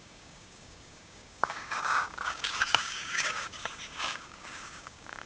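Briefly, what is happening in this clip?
Handling noise from the camera being moved.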